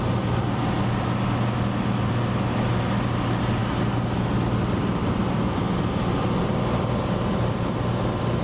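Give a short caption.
Steady drone of a Cessna 182's six-cylinder Lycoming engine and propeller, heard inside the cabin during the approach.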